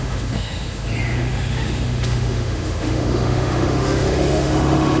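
A motor vehicle's engine running, a steady low hum that grows louder toward the end. A brief high falling chirp sounds about half a second in.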